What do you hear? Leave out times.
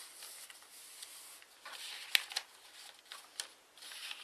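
A sheet of pre-creased origami paper being folded and pressed flat by hand: irregular rustling and crackling with sharp crinkles.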